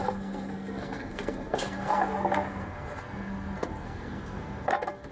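TOMRA reverse vending machine humming steadily as aluminium drink cans are pushed into its intake, with several short clunks and rattles as the cans go in; the loudest comes near the end.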